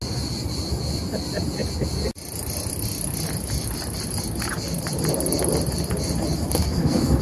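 Insects chirring steadily in a high, finely pulsing band, over a low rumble; the sound cuts out for an instant about two seconds in.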